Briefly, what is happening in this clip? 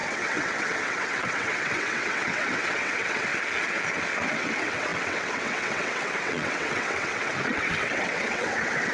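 Steady jungle ambience: a continuous even hiss that does not let up, with soft rustles and small thumps of hammock fabric as the phone is moved about.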